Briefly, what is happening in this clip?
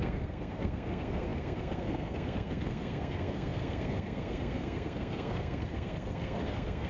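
Steady, loud wind rush and buffeting over a camera mounted on the outside of a moving car's hood, mixed with road and tyre noise at driving speed.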